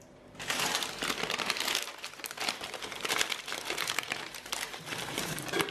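A plastic sweet packet crinkling as sugar-shelled chocolate mini eggs are shaken out of it, clattering into a saucepan of Rice Krispie mixture. It starts about half a second in and carries on as a dense crackle of small clicks.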